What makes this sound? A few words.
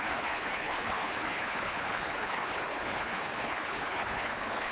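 applause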